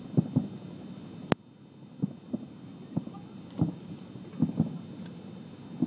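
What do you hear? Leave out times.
Distant fireworks booming across open water: dull, muffled thumps at irregular intervals, sometimes two in quick succession.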